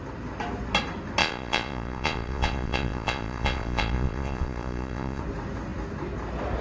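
Two metal spatulas clanging and scraping on a large flat tawa griddle as yogurt is mixed into brain masala: about a dozen sharp metallic clacks, roughly three a second, that stop about four seconds in. A steady low rumble runs underneath.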